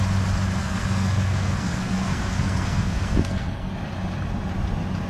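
Farm machinery engine running steadily with an even low hum. A higher hiss above it drops away about three and a half seconds in.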